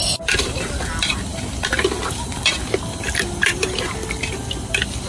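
A metal spoon stirring and scooping food in an aluminium pot, with about ten sharp, irregular clinks and scrapes of metal on metal. A short steady hiss comes before the first clink.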